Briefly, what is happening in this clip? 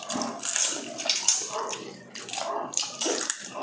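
Close-miked eating of fried chicken by hand: wet chewing, lip-smacking and crunching of the breaded skin, in many small irregular clicks and crackles.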